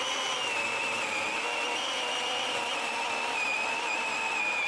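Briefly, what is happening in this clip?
Worx 14-inch battery chainsaw's electric motor whining steadily as its chain cuts through a log under hard downward pressure. It digs through without bogging down.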